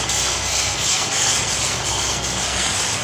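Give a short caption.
Sandpaper on a sanding block being worked by hand back and forth over a wet car fender, in steady repeated strokes.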